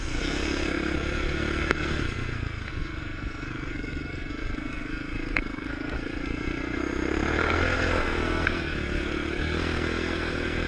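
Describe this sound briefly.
2006 Yamaha Raptor 700 ATV's single-cylinder four-stroke engine running under throttle while riding, its pitch rising and falling as it speeds up and eases off.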